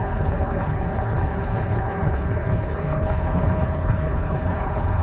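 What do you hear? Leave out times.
Goodway GS-280 LMY CNC lathe powered on and idling with its chuck at rest: a steady machine hum of several whining tones over a low rumble.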